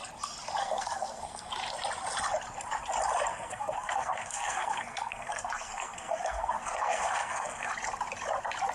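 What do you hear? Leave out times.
Swimming pool water trickling continuously, a busy stream of small splashes and drips.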